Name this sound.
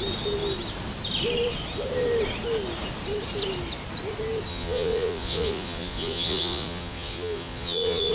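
pigeon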